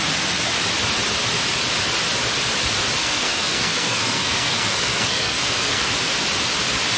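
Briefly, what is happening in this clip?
Steady rushing of a 39-foot waterfall, an even hiss of falling water.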